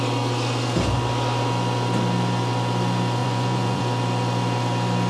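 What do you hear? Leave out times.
Hurco VM1 CNC milling machine humming steadily with servo power on as it runs its power-up homing routine, driving its axes toward the home switches.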